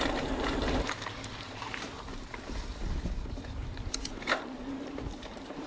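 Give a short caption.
Mountain bike riding a dirt trail: knobby tyres rolling and the bike rattling over the ground, louder and quieter as the pace changes, with a few sharp clicks.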